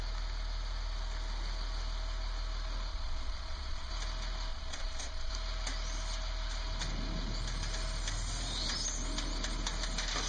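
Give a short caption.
Ford F650 medium-duty truck's engine idling steadily.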